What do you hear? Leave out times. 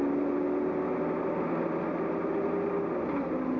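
City bus's diesel engine heard from the driver's cab, pulling away with its pitch climbing.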